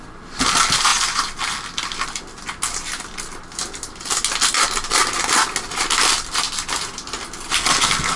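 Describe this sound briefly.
Foil wrappers of NBA Hoops hobby trading-card packs crinkling and tearing as they are ripped open by hand.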